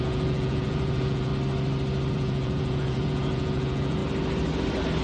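Helicopter engine and rotor in steady flight: an even, unbroken drone with a constant low hum and a higher steady tone.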